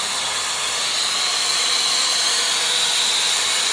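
Steady high hiss of steam escaping from a standing steam locomotive.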